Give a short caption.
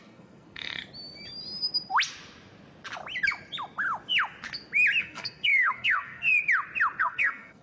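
Bird-of-paradise calling: quick runs of loud, falling whistled notes, mixed with harsh squawks and sharp clicks.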